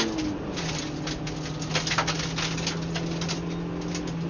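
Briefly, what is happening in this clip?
Naturally aspirated 1600 cc rally car heard from inside the cabin, engine running under load with gravel stones pinging and rattling against the underbody.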